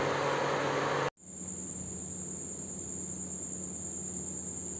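Induction cooktop's cooling fan running with a low hum for about a second, cutting off abruptly. Then a quieter steady hiss with a continuous high-pitched whine.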